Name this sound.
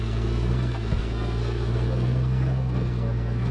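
car engine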